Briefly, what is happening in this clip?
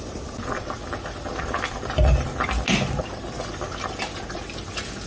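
Utensils working in a stainless steel pot of broth.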